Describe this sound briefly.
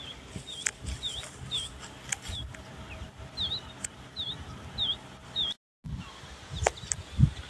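A small bird chirping repeatedly.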